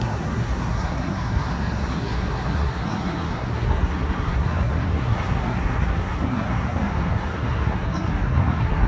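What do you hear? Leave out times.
Steady low rumble of city street traffic outdoors.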